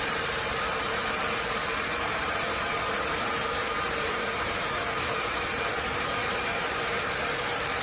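Carriage band sawmill running steadily while its carriage feeds a tree-of-heaven log through the blade: an unbroken, even machine noise with a faint steady hum under it.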